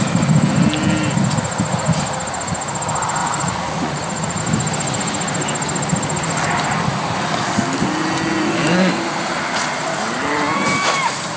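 Cattle, Scottish Highland among them, mooing in a few short low calls, mostly in the second half. There is a brief low rumble at the start.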